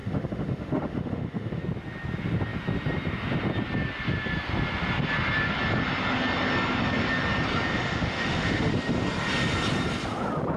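Landing jet airliner passing low overhead on final approach: the engines' roar and high fan whine build steadily over several seconds, then the whine drops away sharply about ten seconds in as the aircraft goes over. Strong wind rumbles on the microphone throughout.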